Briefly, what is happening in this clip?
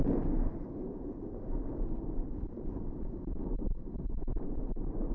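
Wind buffeting an action camera's microphone during a downhill run on snow, a loud, steady rumble.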